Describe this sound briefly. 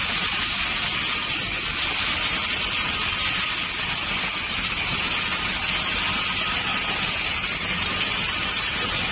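Steady, loud rushing noise, even throughout with no distinct knocks or clicks.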